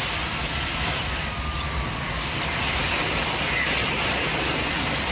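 Steady seaside ambience: a hiss of wind and light surf over a low, fluctuating rumble, with a faint short chirp about three and a half seconds in.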